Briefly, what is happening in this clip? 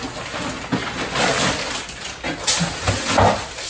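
Food packages being handled and packed into a chest freezer: plastic rustling.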